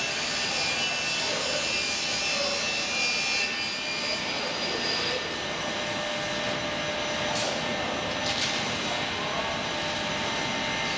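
SCM panel beam saw cutting boards, a loud, steady sawing noise over machine hum, with a couple of brief knocks about seven and a half seconds in.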